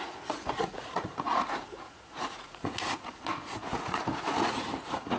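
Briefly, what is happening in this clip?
A cardboard box being handled and worked open by hand.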